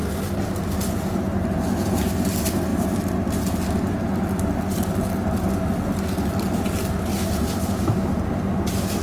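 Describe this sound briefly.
Kittens' paws pattering and tapping on a hardwood floor and stairs, with occasional light rustles, over a steady low hum.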